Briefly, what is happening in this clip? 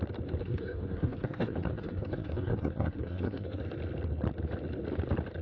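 Mountain bike descending a rocky dirt singletrack at speed: tyres rolling over dirt and rock and the bike rattling over bumps, with a constant rush of wind on the camera microphone.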